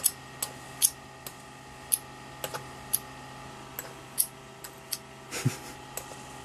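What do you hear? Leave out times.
ZVS-driven flyback transformer running with a steady hum and whining tones, while high-voltage arcs on a bulb's glass snap irregularly.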